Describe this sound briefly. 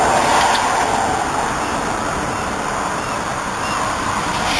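Road traffic going past.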